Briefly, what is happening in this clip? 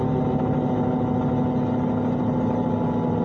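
Natural-gas engine of a MAN NL313 Lion's City CNG city bus heard from inside the cabin.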